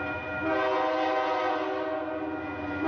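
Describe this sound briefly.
A train running on the rails.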